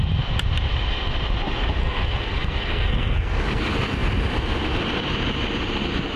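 First Great Western Class 150 Sprinter diesel multiple unit running slowly into the platform alongside the microphone: its underfloor Cummins diesel engines and wheels on the rails make a steady noise as it slows to a stop.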